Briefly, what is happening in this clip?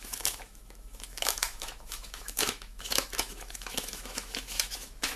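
Paper wax-pack wrapper of a 1991 Fleer basketball card pack being torn open and crinkled by hand as the cards are pulled out: a run of irregular crackling rustles.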